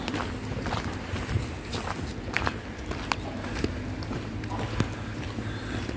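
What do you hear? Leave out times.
Footsteps on a wet tarmac path, a run of irregular short scuffs and taps over a steady low background rumble.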